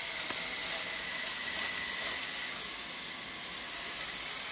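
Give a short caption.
Model tram with trailer running on its layout track: a steady high whir of the small electric motor and wheels on the rails.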